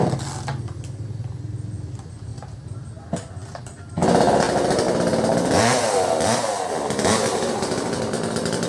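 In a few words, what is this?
chainsaw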